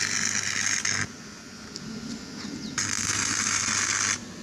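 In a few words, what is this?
welding arc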